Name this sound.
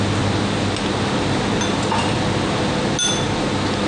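kitchen utensils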